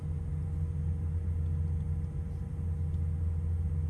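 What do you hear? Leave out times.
Steady low rumble inside a jet airliner's cabin as it taxis, with a faint steady tone above it.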